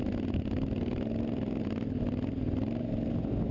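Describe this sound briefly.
KTM 1190 Adventure R's V-twin engine pulling the bike up a steep loose-gravel climb, its note rising and falling as the throttle is rolled on to keep the rear wheel from spinning out. Wind buffets the microphone throughout.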